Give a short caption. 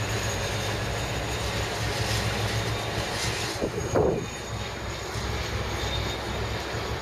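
Irish Rail 201 class diesel locomotive (EMD JT42HCW, 12-cylinder two-stroke EMD 710 engine) pulling away under power with a passenger train.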